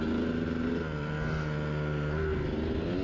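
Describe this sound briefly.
2001 Kawasaki KX250's single-cylinder two-stroke engine running under way on a dirt trail, its pitch rising and falling as the throttle opens and closes and the gears change.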